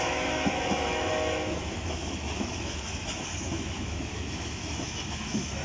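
Freight train's covered hopper cars rolling past, with a steady rumble and occasional wheel clacks over rail joints. A sustained multi-tone sound rides over it for the first couple of seconds, stops, and returns near the end.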